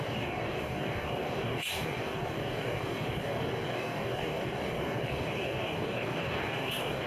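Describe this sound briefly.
Mercedes-Benz OH 1526 bus's six-cylinder diesel engine running steadily at low speed.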